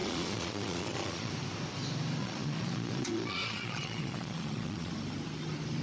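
Steady rumble of road traffic, with one sharp click a little past halfway.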